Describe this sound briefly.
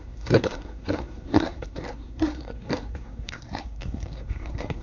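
Close-miked eating: a person chewing mouthfuls of spicy stir-fried shrimp and rice eaten by hand, with crisp crunching bites and wet mouth clicks.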